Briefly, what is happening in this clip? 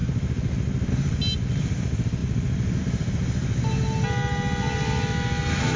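Motorcycle engines idling close by with a steady low chugging.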